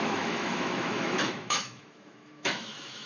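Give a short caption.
Minipack FM76 shrink-wrapping machine working through repeated cycles.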